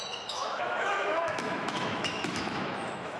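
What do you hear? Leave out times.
A basketball being dribbled on a gym's hardwood floor, with sharp knocks and short high squeaks from the play. Players and spectators call out, echoing in the large hall.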